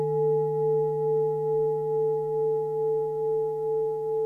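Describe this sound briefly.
A singing bowl ringing on after a single strike: a low hum with several higher tones above it, slowly fading, with a steady wavering beat.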